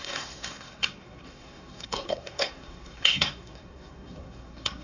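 Kitchen scissors snipping open a plastic tortilla package, with the plastic crinkling, followed by scattered knocks and clinks as a glass sauce jar and a wooden spoon are handled. The sharpest clink comes about three seconds in.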